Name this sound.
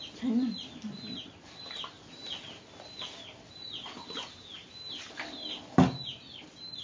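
bird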